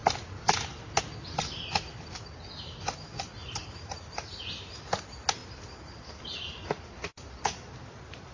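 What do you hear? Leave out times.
A woodpecker chiselling into a tree trunk with its bill.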